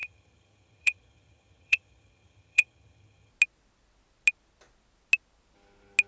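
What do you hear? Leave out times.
Top-loading washing machine running a cotton 60° wash, its motor humming steadily.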